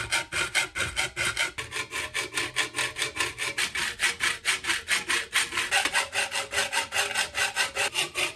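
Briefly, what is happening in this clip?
Hand hacksaw cutting a slot in an aluminium extrusion clamped in a vise, fast continuous strokes.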